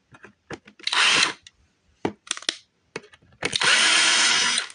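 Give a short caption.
Cordless screwdriver running in short bursts, backing screws out of a plastic upright vacuum cleaner housing, with clicks and rattles of the plastic parts being handled between bursts.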